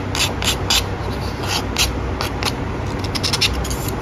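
Fine-grit sanding stick rubbed over a small plastic model part in short, uneven strokes, a few a second, each a soft scratchy rasp.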